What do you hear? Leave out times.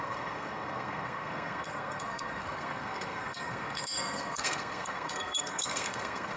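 Metal hand tools clinking as they are picked up and set down on a concrete floor.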